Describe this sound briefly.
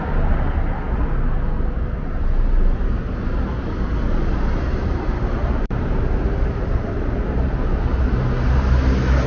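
Road traffic: a steady low rumble of passing cars and their engines.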